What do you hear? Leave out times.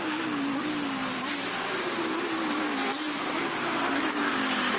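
GT3 race car engines accelerating past one after another. Each one climbs in pitch and drops back through a series of quick upshifts.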